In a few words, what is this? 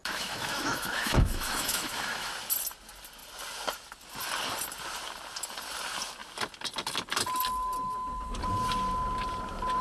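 car horn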